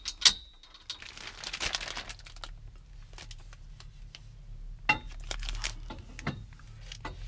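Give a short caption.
Hand tools and small metal parts clicking and clinking during hand work on a roll cage.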